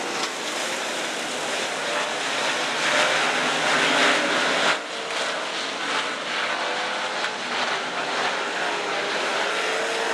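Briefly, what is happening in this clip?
A field of dirt modified race cars running hard around a dirt oval, the engine noise swelling and easing as the cars come past and move away.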